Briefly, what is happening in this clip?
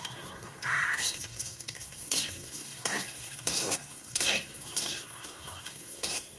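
A perforated metal spatula stirring raisins in a metal kadhai as they roast, scraping and clinking against the pan over and over at an irregular pace.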